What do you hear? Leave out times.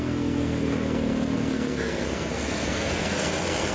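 Racing go-kart engines running hard as karts pass close by one after another.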